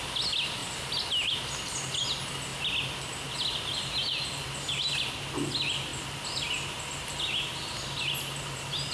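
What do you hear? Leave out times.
Woodland ambience of small animals chirping.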